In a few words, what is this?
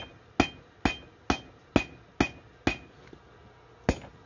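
hammer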